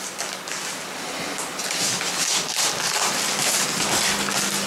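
Plastic wrapping on a CD package crinkling and tearing as it is opened by hand, in short irregular bursts that are loudest about halfway through, over a faint steady hum.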